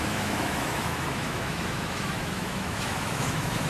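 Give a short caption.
Road traffic on a busy street.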